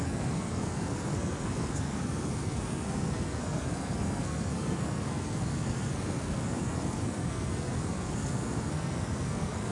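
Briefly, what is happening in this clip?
Steady pink noise: an even, unchanging rush, heaviest in the low end, with no breaks or events.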